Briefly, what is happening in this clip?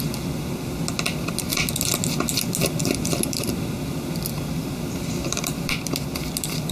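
Small Phillips precision screwdriver undoing the tiny silver screws of a Samsung Galaxy Note 3's rear housing.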